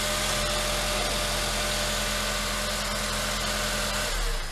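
Honda Accord i-VTEC 2.4-litre four-cylinder engine idling steadily on a freshly fitted serpentine belt, with no belt squeal. The engine is shut off about four seconds in.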